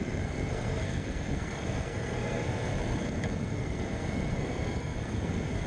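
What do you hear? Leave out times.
A 1985 Honda CBX 750P's inline-four engine running at road speed while riding, mixed with a steady, loud rush of wind and road noise on the bike-mounted camera.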